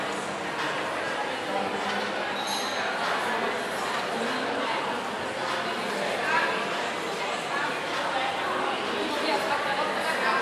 L'Aquila, Centro comm. L'Aquilone - 2017-06-08 01-L'Aquilone